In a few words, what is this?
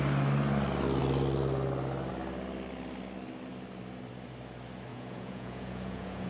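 car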